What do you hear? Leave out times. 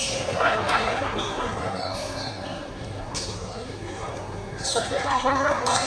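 Basketball game in a gym: voices calling out across the court echo through the hall, with a basketball bouncing on the hardwood floor and scattered short sharp sounds.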